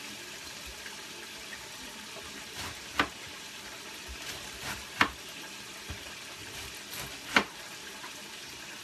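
A kitchen knife cutting through a head of cabbage and knocking down onto a plastic cutting board, a few sharp chops, the loudest about 2.5, 4.5 and 7.5 seconds in. Under it, a steady hiss from the pot of cabbage simmering on the stove.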